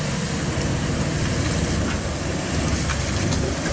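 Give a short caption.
Wind rumbling on the microphone over water sloshing against a small boat's hull.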